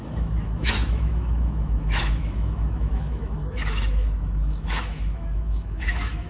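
Sharp, hissing breaths forced out by Taekwon-Do practitioners as they perform a pattern, one short burst with each technique, five times, about a second or so apart.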